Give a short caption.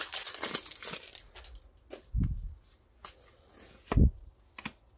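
Foil wrapper of a Pokémon trading card booster pack being torn open.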